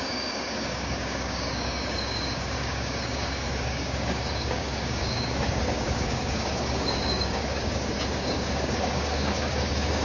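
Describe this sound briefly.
Opal drilling rig running under load as its large drill bucket bores into the ground.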